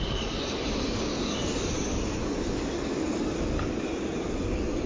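Strong Mistral wind buffeting the microphone: a steady low rumble of noise.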